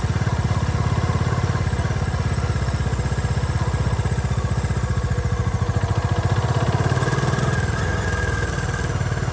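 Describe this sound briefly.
Motorcycle engine running steadily at low road speed.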